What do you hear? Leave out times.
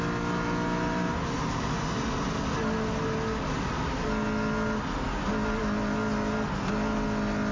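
Honda Civic VTi race car's 1.6-litre four-cylinder engine heard from inside the cabin, pulling hard from a standing start.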